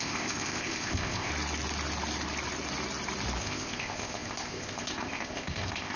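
Beaten eggs sizzling in butter in a small nonstick frying pan over a portable gas burner, as a steady hiss. Light ticks and scrapes of wooden chopsticks against the pan are heard in the second half.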